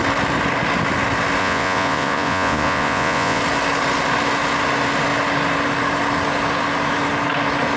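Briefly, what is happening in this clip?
JCB 3DX backhoe loader's diesel engine running steadily under hydraulic load as the backhoe digs, lifts and swings.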